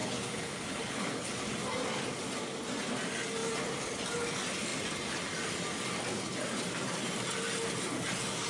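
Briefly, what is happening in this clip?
Newly installed WK-4 chain manure scraper running: its steel link chain and scraper flights drag and clank steadily along the barn gutter, a continuous rattling clatter with a faint steady hum underneath.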